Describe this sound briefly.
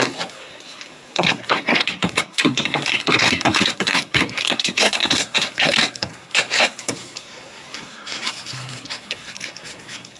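Hand chisel levering and scraping out a rotten wooden hull frame.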